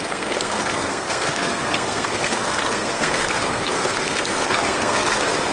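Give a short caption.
A stream's running, trickling water fades in slowly from silence and grows steadily louder.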